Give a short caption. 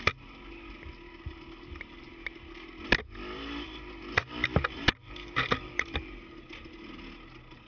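Dirt bike engine running on a trail ride, its note wavering up and down with the throttle, over frequent sharp knocks and clatter from the bike bouncing over the rough dirt track.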